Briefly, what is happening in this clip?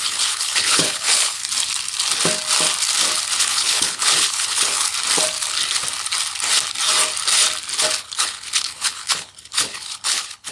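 Hands in thin plastic gloves tossing seasoned, blanched coastal hog fennel greens in a bowl: a dense, steady crinkling of the glove plastic.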